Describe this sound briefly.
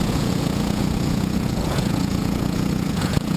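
Briggs & Stratton LO206 single-cylinder four-stroke kart engines, the onboard kart's own and those of the pack around it, running steadily with no hard revving.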